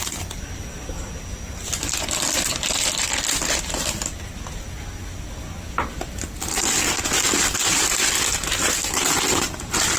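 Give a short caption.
Thin clear plastic bags crinkling as hands unwrap figure parts, in several bursts through the first two-thirds, with a single sharp click between them.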